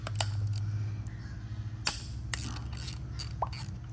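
A spark plug socket and extension working in a plug well of a Toyota 2JZ-GTE cylinder head as a spark plug is unscrewed: a handful of irregular sharp metallic clicks and scrapes over a steady low hum.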